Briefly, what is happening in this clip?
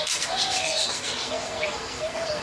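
Short high chirps of a bronzed drongo fledgling begging.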